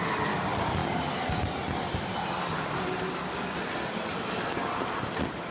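Steady loud rumble of 2014 Formula One cars, 1.6-litre turbocharged V6 hybrids, running past on the circuit, with a few low thumps from fireworks bursting overhead.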